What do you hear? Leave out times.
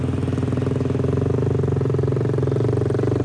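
Hino single-axle light truck's diesel engine running loud and close under load on a steep climb.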